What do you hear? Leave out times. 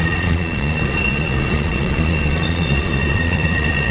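Empty tank cars of a freight oil unit train rolling past: steady rolling noise topped by high-pitched wheel squeal, several held squealing tones at once.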